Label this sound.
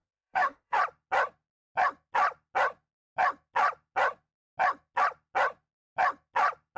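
dog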